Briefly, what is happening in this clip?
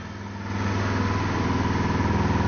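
A few faint clicks as the ignition key is turned and the bike is handled.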